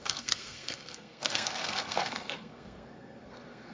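Trading cards being handled on a table: a few light clicks and taps as cards are set down, then a rustle of cards sliding against each other for about a second, starting about one and a half seconds in.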